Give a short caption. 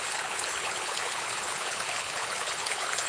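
Steady rushing of water flowing along a small ditch.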